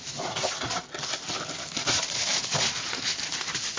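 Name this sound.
packaging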